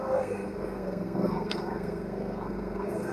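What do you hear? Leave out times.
Mini excavator's engine running at a steady drone while the bucket drags brush and small trees through the undergrowth. Branches crackle, with a few sharp snaps.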